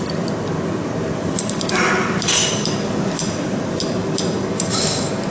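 Light, sharp clicks and ticks of a glass pipette against the metal extraction barrel of a fiber oil extractor as solvent is dispensed and the pipette is drawn out. There are about eight clicks scattered through the middle of the sound and two brief hissy rustles, all over a faint steady hum.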